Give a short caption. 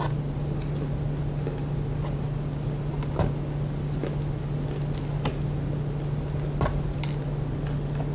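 Crispy fried chicken being pulled apart by hand: a few faint crackles and short sharp clicks.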